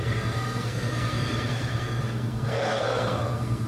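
A person's short, noisy breath about three seconds in, taken while rising from a deep bow. Faint high ringing tones fade away over the first couple of seconds, under a thin steady whine.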